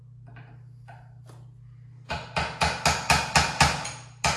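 Hammer tapping a 1/16-inch steel pin punch to drive out the sight-hood pin at the muzzle of a Spanish M1916 Mauser: after a few faint clicks, sharp metallic strikes come at about four a second from about halfway in, pause briefly, then start again at the end. The pin is stuck fast and not yet moving.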